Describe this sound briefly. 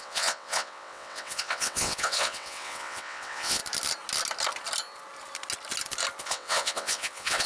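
Scattered metallic clicks, clinks and knocks of tools and parts as a rear differential is unbolted and lowered out from under a car's four-link rear suspension.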